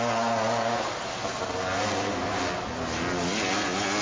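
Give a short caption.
Outlaw dirt kart engine at racing speed.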